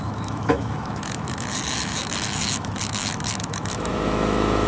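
Baitcasting reel working while a hooked salmon is played: irregular clicking and rasping, then a steady buzzing tone from about four seconds in, over a low hum.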